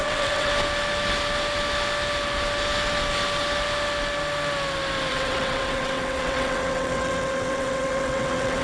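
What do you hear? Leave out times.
Bixler 1 RC plane's electric motor and pusher propeller whining at a steady pitch over a rush of air.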